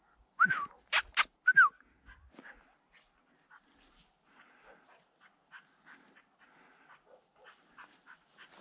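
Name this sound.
dog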